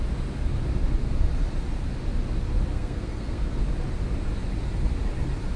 Fugang Station, Taoyuan County - platform
waiting in the platform, Sony PCM D50+ Soundman OKM II
Taoyuan County, Taiwan, 14 August 2013